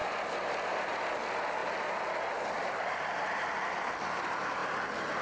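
Steady vehicle noise: a loud, even rush with no clear engine note and no single event standing out.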